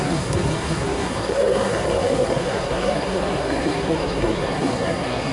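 Class 321 electric multiple unit running through a station: a steady rush of wheels on rail with a faint whine.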